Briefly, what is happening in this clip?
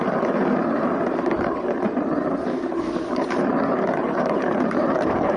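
Plastic ball rolling round the ring track of a cat scratcher toy.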